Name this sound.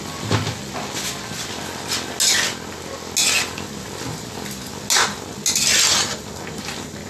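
wok stirring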